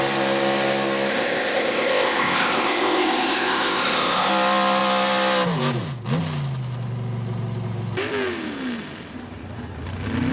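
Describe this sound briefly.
A pulling vehicle's engine at full throttle during a hook, running at steady high revs.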